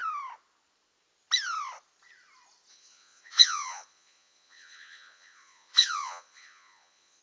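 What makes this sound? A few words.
animal call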